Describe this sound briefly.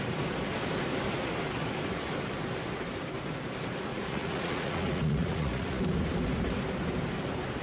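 Steady heavy rain.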